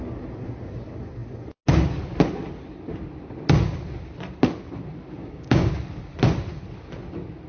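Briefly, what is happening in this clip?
Aerial fireworks shells bursting: about eight sharp bangs, some in quick pairs, over a continuous low rumble and crackle of the display. The sound cuts out for an instant just before the first big bang.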